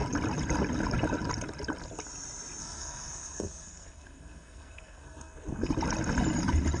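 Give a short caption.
Scuba regulator breathing underwater.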